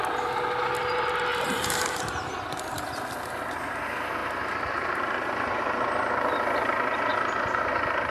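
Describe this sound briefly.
Police helicopter flying low overhead: a steady drone and whine from its engine and rotors, drifting slowly up and down in pitch.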